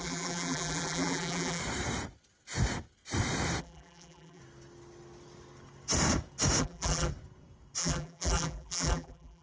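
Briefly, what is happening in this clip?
Hot air balloon's propane burner firing.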